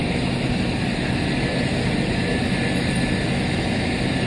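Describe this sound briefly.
Aquarium filter equipment running: a steady motor hum with an even wash of water noise that does not change.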